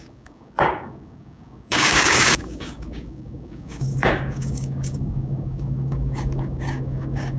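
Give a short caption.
Kitchen handling sounds in a run of short clips: a utensil stirring and scraping powdered-sugar icing in a bowl, and a knife cutting through puff pastry, with sharp clicks of the utensil and knife against bowl and board.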